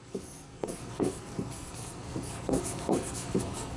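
A pen or stylus writing on a large interactive display board: a run of light taps and short scratching strokes as the characters are drawn, irregularly spaced.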